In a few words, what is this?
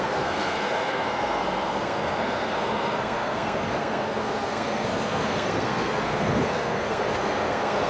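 boat engine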